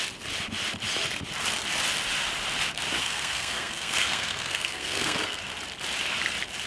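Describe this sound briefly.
Paper towel rubbing and rustling over a carved wooden axe handle in quick, repeated wiping strokes as Danish oil is worked into the wood.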